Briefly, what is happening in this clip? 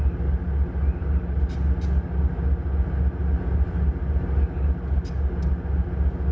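Diesel-electric locomotive engine running close by with a steady, rhythmic low throb.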